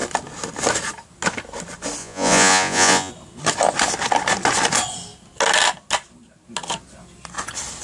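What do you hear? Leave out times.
Handling of a CPU's retail packaging: irregular rustling, clicks and taps of cardboard box flaps and a clear plastic clamshell tray being moved and opened.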